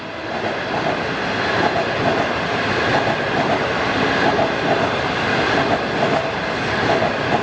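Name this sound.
train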